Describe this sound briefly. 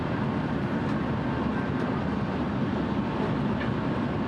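Running noise heard inside an N700 series Shinkansen motor car travelling at speed: a steady, dense rumble of wheels, rails and air.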